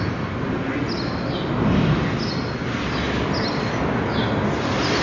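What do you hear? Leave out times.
Street traffic rumbling steadily.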